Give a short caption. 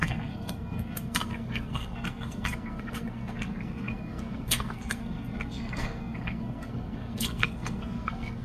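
A person chewing food close to the microphone.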